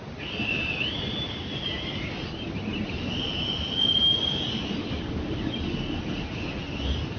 Sound effects > Objects / House appliances
Whistle from central heating radiator upper floor
Whistling sound of central heating radiator on the highest floor in the fall while opening the water with a key letting air out in the appartment building in Lithuania recorder with a mobile phone
autumn, boiling, city, Eastern, Europe, fall, fix, heating, high, house, household, industrial, khrushchevka, liquid, Lithuania, radiator, repair, season, steam, urban, water, whistle